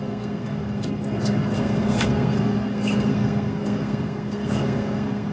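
Steady hum of a John Deere 70 Series combine's engine running at high idle, heard inside the cab, swelling slightly midway as the feederhouse hydraulics raise the header during a raise-speed calibration. A few faint clicks.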